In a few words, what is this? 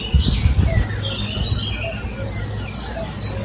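bird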